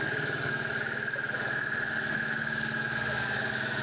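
A small engine running steadily, with an even pulsing hum and a constant high-pitched whine over it.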